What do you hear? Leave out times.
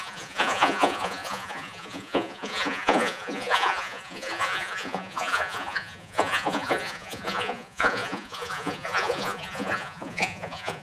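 Sugar-water mash sloshing and splashing in a plastic cooler as it is stirred with a wooden stick, in irregular swishes, while baker's yeast is mixed in so it won't lump.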